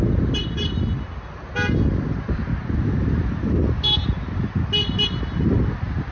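Wind rumbling on the microphone, with about seven short high-pitched toots or chirps scattered through it.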